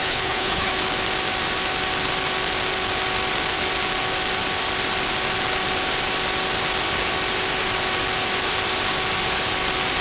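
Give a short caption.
Steady static hiss with a few faint, constant hum tones, unchanged while the plane's motor current swings from idle to full power: the empty audio channel of an analog FPV video link rather than the aircraft's motor.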